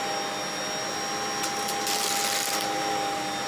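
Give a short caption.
Stick vacuum running steadily with a high whine, its floor head pushed over carpet covered in glitter, beads and grit.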